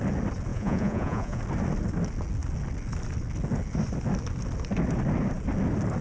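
Wind buffeting the microphone of a mountain biker's action camera on the move: a loud, uneven low rumble. Under it, the bike's tyres and frame rattle over a dirt trail.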